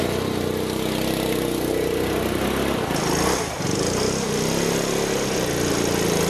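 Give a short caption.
The small gas engine swapped into a Power Wheels Mustang, revving up and down as the toy car is driven hard across grass.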